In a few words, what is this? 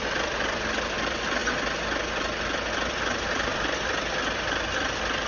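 truck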